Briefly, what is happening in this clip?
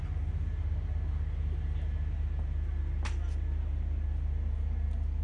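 Steady low motor hum.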